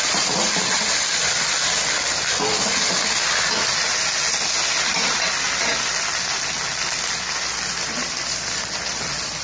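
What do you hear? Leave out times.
Chopped vegetables stir-frying in a steel wok: a steady sizzle, with the steel ladle scraping and clicking against the pan as it tosses them.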